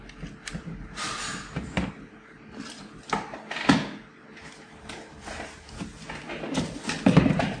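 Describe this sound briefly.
Scattered clicks, taps and knocks of hand-soldered LED display boards and their wires being handled and moved on a table, over a faint steady hum.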